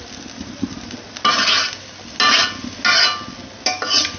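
Spatula stirring and scraping small fish in a little spice gravy in an aluminium wok, with a light sizzle. About five short scrapes come from about one and a half seconds in.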